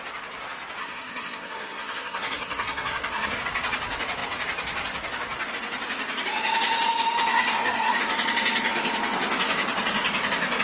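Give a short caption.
GWR Castle class 4-6-0 steam locomotive working hard up the grade as it approaches, growing steadily louder.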